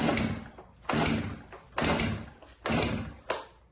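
Stihl MS 291 chainsaw's recoil starter cord being yanked five times in quick succession, about once a second, each pull cranking the engine without it firing. The saw is short of gasoline.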